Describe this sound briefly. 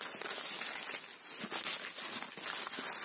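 Crumpled paper wrapping crinkling and rustling as it is handled, an irregular run of crackles.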